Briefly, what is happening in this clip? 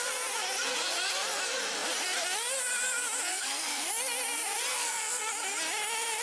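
Several 1/8-scale nitro off-road RC buggies racing. Their small glow-fuel engines give a high-pitched whine that revs up and down constantly, many engines overlapping.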